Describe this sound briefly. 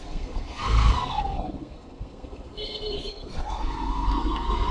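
Road traffic: vehicle engines running under a steady low rumble.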